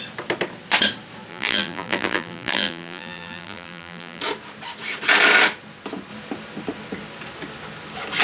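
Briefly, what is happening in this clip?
Hand-tool work on wood.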